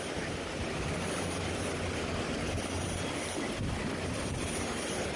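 Steady rushing noise of wind on the microphone and sea surf, with a few faint thumps about three and a half seconds in.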